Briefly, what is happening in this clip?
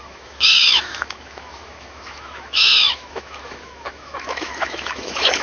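Ducks and gulls calling at a feeding spot: two busy clusters of quacking and squabbling calls.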